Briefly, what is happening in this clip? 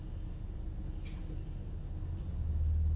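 Diesel engine of an Ibara Railway IRT355 railcar, heard from inside the car.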